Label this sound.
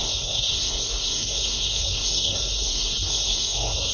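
hiss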